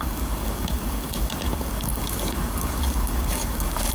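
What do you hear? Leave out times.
A pin vise with a fine 0.6 mm drill bit being twisted by hand into the wall of a small card-and-plastic model building.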